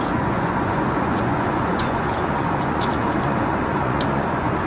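Steady airliner cabin noise of an Airbus A380 in flight, with a few faint light clicks and clinks as table settings are handled.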